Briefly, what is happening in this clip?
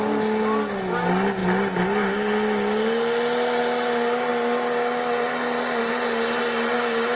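Pickup truck engine at full throttle pulling a weight-transfer sled down a dirt track.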